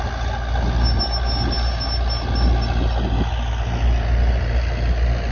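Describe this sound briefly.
Diesel engine of a small Komatsu crawler bulldozer running under load as it pushes a pile of sand, a steady low rumble that dips briefly a couple of times.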